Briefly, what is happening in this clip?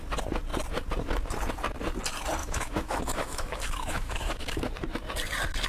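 Close-miked scraping and crunching of pink frost ice: a metal spoon scraping through the frost, and mouthfuls of frost and hard ice crackling and crunching between the teeth in dense, rapid crunches throughout.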